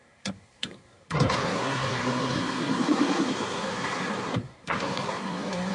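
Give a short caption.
Aftermarket universal electric window motor in a 2014 Toyota Yaris front door running the glass: a steady motor whine with a slightly wavering pitch.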